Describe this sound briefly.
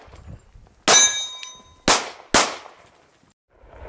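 Semi-automatic pistol fired about a dozen times in quick strings during a timed competition stage.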